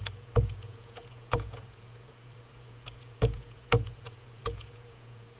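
Western gull pecking at birdseed on a railing, its beak striking the surface in six sharp knocks at irregular intervals, over a faint steady hum.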